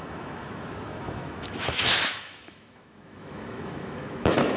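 Firecrackers going off: a loud hissing burst that swells and dies within about half a second, two seconds in, then a single sharp bang near the end.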